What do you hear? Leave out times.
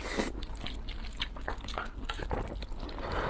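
Close-miked chewing of a soft rice bowl with braised eggplant and tomato-egg, with the clicks and scrapes of a wooden spoon against a brass bowl.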